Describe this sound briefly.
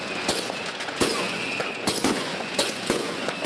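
Consumer firework cakes firing shot after shot as a dense, continuous run of bangs, the shells bursting into stars overhead.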